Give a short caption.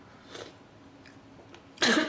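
A woman coughing.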